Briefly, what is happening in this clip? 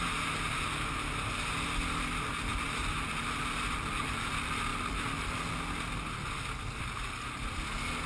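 Quad ATV engine pulling away.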